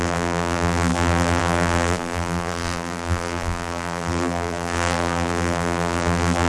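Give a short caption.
Ocean surf washing against a rocky shore in repeated surges, with wind rumbling on the microphone.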